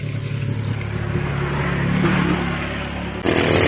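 A motor vehicle's engine running, its low hum growing steadily louder over the first three seconds. About three and a half seconds in, the sound jumps abruptly much louder and harsher, with a hiss on top.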